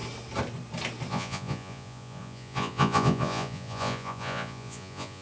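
Hand screwdriver driving the screws of a smoke detector's mounting bracket into a ceiling electrical box: irregular small clicks, scrapes and rattles of metal and plastic, busiest about two and a half seconds in.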